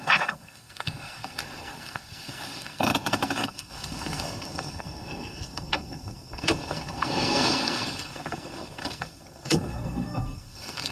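Switches clicking on a Toyota AE86's dashboard, two sharp clicks about three seconds apart, with a soft electric whir of the flip-up headlight motors just after the first.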